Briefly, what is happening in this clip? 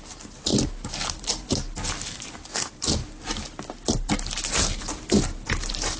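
Crunchy slime crackling and popping as fingers press and squeeze into it.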